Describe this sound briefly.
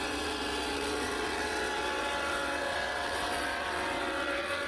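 Spindle moulder running at speed, its stacked cutter block machining a tongue-and-groove profile into the edge of a wooden board fed past by hand: a steady whine of many tones over a constant low hum.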